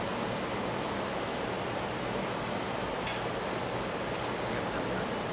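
Steady rushing air noise of a large hangar's ventilation, with two faint clicks about halfway through.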